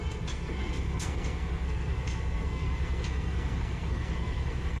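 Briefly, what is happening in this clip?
Dump truck's diesel engine running steadily while its raised bed tips out a load of clay, with a thin steady high whine over the rumble.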